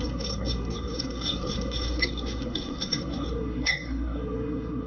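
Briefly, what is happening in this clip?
Kitchen food-prep handling: dishes and utensils clinking against a plate and bowl.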